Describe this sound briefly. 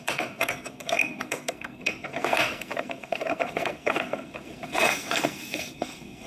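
Small screwdriver driving screws into a SodaStream's plastic housing during reassembly: irregular clicks, scrapes and creaks of metal on plastic.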